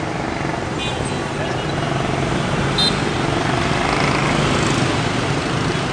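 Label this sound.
street traffic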